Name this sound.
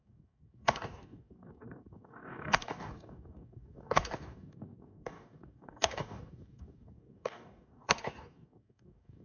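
pistol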